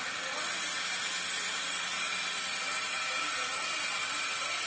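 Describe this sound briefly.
Milking machine's belt-driven vacuum pump running steadily, with a strong hiss of air over a steady hum.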